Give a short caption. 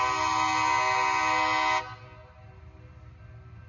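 Locomotive air horn blowing long blasts for the grade crossing as the train approaches.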